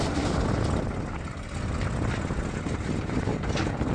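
Sonalika DI 47 RX tractor's diesel engine running under heavy load as it pulls a fully loaded trolley over rough dirt, with a backhoe loader's engine running close by.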